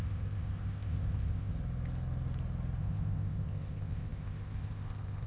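Farm tractor engine running steadily, a low hum whose pitch shifts slightly about halfway through.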